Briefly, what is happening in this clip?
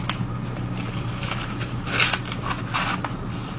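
A sheet of paper being handled and rolled into a tube on a table, with irregular rustling and crinkling and small clicks, over a steady low hum.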